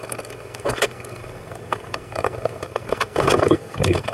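Small metal blade ticking and scraping on a circuit board, chipping away hardened conformal coating from a chip. About three and a half seconds in comes a louder knock and rustle of the plastic drive enclosure being handled.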